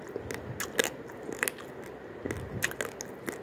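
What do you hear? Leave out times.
Raw, uncooked long-grain basmati rice being chewed: a fast, irregular run of crisp crunches and cracks.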